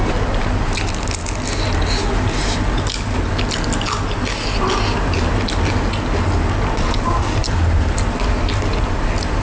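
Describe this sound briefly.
Close-miked chewing of crisp fried tilapia (ikan mujair), with many small, sharp crunches and crackles as the fried fish is bitten and eaten.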